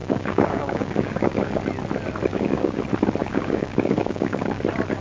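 Small helicopter heard from inside its open-doored cabin while climbing: the engine and main rotor give a steady hum under a rapid, regular beating of the rotor blades, with wind rushing past the microphone.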